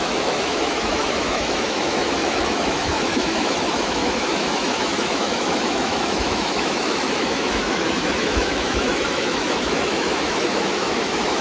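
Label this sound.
stream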